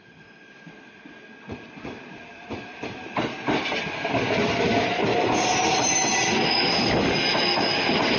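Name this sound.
train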